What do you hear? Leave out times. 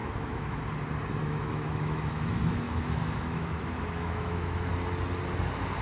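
A large engine running steadily.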